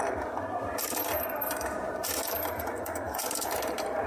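Coins being fed into a kiddie ride's coin slot, clattering down through the coin mechanism several times, roughly a second apart.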